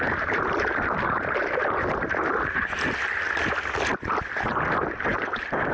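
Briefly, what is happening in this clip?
Seawater sloshing and splashing around a surfboard as a surfer paddles, with repeated splashes from the strokes, heard close up at the water's surface.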